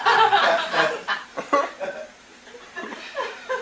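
Laughter fading away over the first couple of seconds into a few scattered chuckles.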